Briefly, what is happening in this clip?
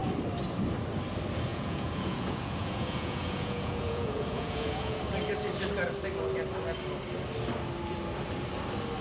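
Kawasaki R110A subway train running on elevated track: a steady rumble and wheel clatter.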